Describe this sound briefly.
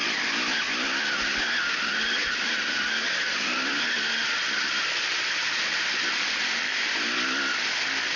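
Suzuki RM250 two-stroke dirt bike engine being ridden hard, its pitch rising and falling again and again as it revs up and drops back through the gears.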